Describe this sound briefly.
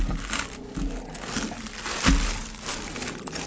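Clear plastic packaging crinkling and crackling as it is handled and unwrapped by hand, irregular and continuous.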